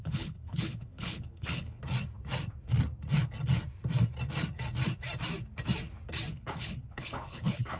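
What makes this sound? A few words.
hoof rasp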